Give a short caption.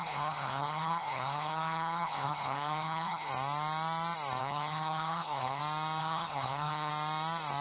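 Two-stroke Stihl chainsaw ripping lengthwise through a log under load.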